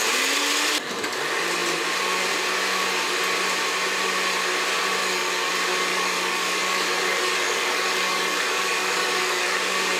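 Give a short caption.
Countertop blender crushing ice with mango and milk.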